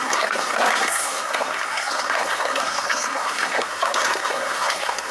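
Pond water splashing and lapping in many small, irregular splashes, with feeding tilapia breaking the surface.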